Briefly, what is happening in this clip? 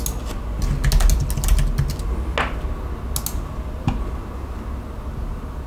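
Computer keyboard being typed on in a few short runs of keystrokes, typing a folder name, with some separate single clicks.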